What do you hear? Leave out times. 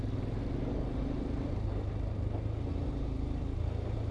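Motorcycle engine running steadily at low speed, heard from a helmet-mounted camera over a dense rush of noise from the ride on a gravel road.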